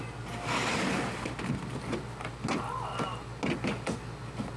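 Soft homemade jiggly slime, made from glue and shaving cream, being squeezed and poked by hand on a table: a brief rustling swish about half a second in, then a run of sharp clicks and pops as it is squished.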